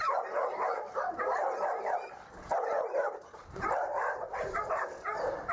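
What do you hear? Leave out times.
Many kennelled shelter dogs barking, yipping and howling at once, a continuous din of overlapping barks and howls.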